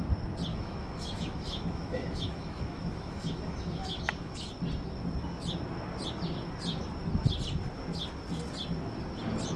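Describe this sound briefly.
Sparrows chirping continuously.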